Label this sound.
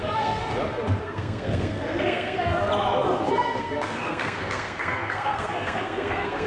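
futsal game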